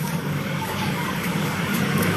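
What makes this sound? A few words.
traffic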